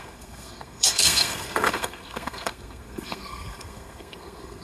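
Two footsteps crunching on gravel about a second in, then faint chirping of birds.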